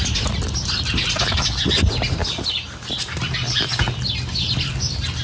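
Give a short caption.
Small birds chirping and twittering continuously in a dense chorus.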